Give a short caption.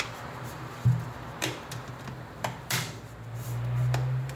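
Xiaomi Redmi 5 Plus being handled and put back together: a string of short, sharp plastic clicks and taps, irregularly spaced.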